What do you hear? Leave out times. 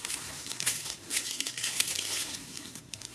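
Tissue paper and a paper gift bag crinkling and rustling in irregular bursts as a wrapped gift box is handled and lifted out.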